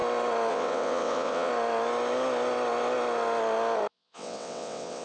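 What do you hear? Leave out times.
Toyan FS-L400 four-cylinder four-stroke nitro model engine fitted to a moped, running fast and steady right after a mixture adjustment.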